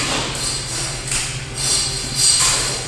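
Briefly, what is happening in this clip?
Irregular thumps and knocks as a hanging deer carcass is worked on at a metal rack, with scraping and crackling between them and a steady low hum under it all.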